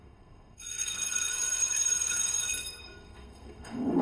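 Electric school bell ringing for about two seconds, starting about a second in and cutting off abruptly.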